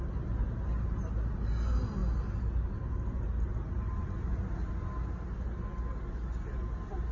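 Road and traffic noise heard from inside a car cabin: a steady low rumble as the car creeps along in dense city traffic.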